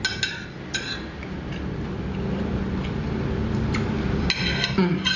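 A spoon clinking against a plate while scooping food: a few sharp, ringing clinks in the first second, then a cluster of them near the end, over a steady low hum.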